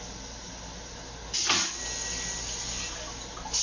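Flush cycle of a Long Island Rail Road M7 railcar toilet over the steady rumble of the moving train. A short, loud whoosh dropping in pitch comes about one and a half seconds in, and a hiss of spray starts near the end.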